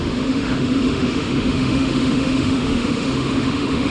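A steady low mechanical hum over outdoor background noise, with a single sharp click at the very start.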